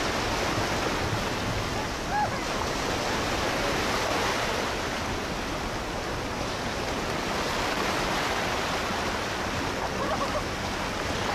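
Steady rushing and churning of rough, choppy water in a tidal inlet.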